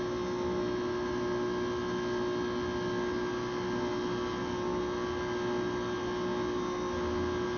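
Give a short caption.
Hydraulic forging press's power unit running with a steady, many-toned whine while the press punches a hot steel hammer billet.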